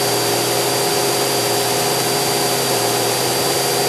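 Single-engine light aircraft's piston engine and propeller at climb power just after takeoff, a steady, unchanging drone.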